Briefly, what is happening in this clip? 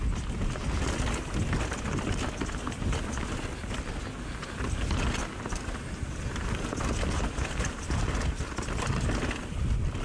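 Mountain bike riding down a dirt singletrack: a steady hiss and rumble of knobby tyres over dirt and dry leaves, with frequent knocks and rattles from the bike over roots and rocks, and wind buffeting the action camera's microphone.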